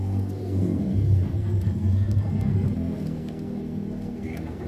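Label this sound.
vehicle engine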